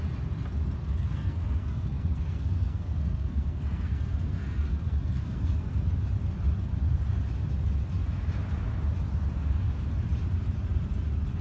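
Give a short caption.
Freight train rolling past at close range: covered hoppers, a tank car and gondolas running over the rails with a steady, loud low rumble.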